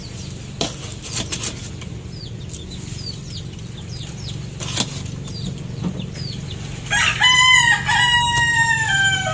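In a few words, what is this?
rooster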